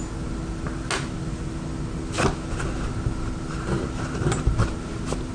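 Light clicks and taps of small metal tool pieces being handled and swapped: the rods and pin-vise handle of an airbrush needle bearing replacement kit. The sharpest click comes about a second in, with a few fainter ones later.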